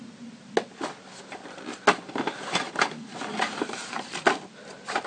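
Paper rules sheet rustling and crinkling as it is handled, a string of sharp crackles.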